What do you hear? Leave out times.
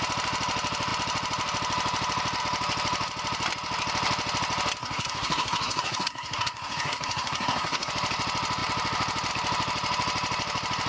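Walk-behind two-wheel tractor's engine idling steadily, with a fast, even beat.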